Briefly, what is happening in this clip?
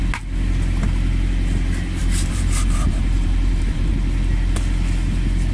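Long knife chopping a great barracuda into steaks, the blade knocking sharply on the wooden board beneath.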